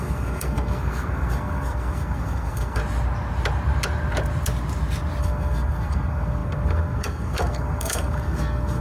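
Scattered short metallic clicks and taps of a hand tool on the wire terminal screws of a pool pump timer mechanism as the terminals are loosened, about ten irregular clicks with the sharpest near the end, over a steady low rumble.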